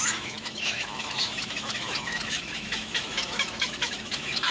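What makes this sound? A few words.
heron chick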